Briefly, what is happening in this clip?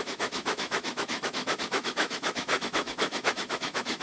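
Breath of fire: rapid, evenly paced forced breaths through the nose, kept up without a break, each exhale a short sharp puff.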